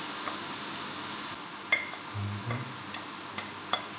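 Diced vegetables sizzling in a frying pan, with several light clicks and taps as a spatula scrapes diced carrots off a ceramic plate into the pan.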